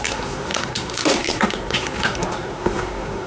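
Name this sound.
packaging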